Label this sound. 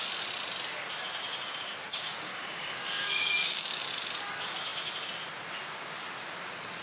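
starling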